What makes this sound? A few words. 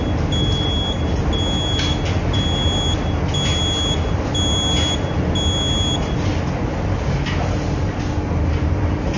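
clothes dryer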